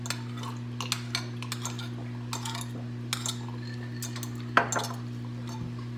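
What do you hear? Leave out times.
Scattered clinks and taps of cutlery, dishes and a drinking glass during a meal.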